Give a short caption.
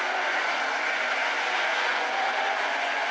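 360 sprint cars' V8 engines racing on a dirt oval: several engines are heard together, their pitch repeatedly falling and rising again as the cars lift off and get back on the throttle through the turns.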